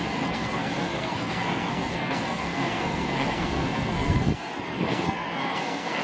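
Diton Premium aerosol spray-paint can hissing steadily as paint is sprayed onto a motorcycle wheel rim in sweeping passes, briefly easing about four and a half seconds in.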